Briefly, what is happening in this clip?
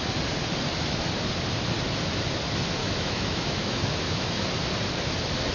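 Great Falls of the Potomac River: whitewater rapids pouring over rock ledges, a steady, unbroken rush of water.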